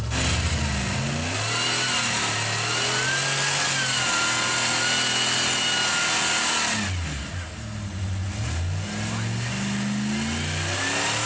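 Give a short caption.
Rock buggy engine revving hard, its pitch rising and falling again and again as the spinning tyres churn in sand.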